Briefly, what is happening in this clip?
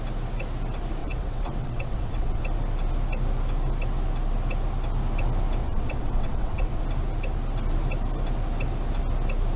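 Car turn-signal relay ticking steadily while the car idles at a light, over the low hum of the idling engine.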